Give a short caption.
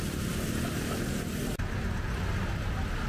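Street traffic: motor vehicle engines running close by as a steady low hum.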